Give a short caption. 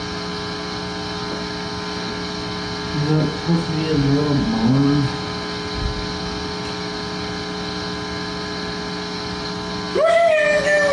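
Steady electrical mains hum, a stack of constant tones. It is broken by short vocal sounds from a man.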